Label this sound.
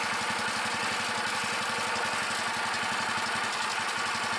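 small engine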